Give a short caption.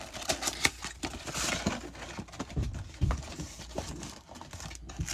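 Plastic shrink wrap being torn and crinkled off a cardboard trading card box, with irregular rustles and small clicks of the cardboard being handled.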